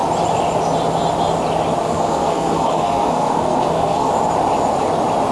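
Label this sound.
eagle nest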